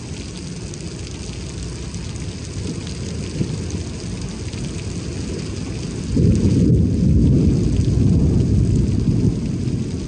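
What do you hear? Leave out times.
Heavy rain pouring steadily.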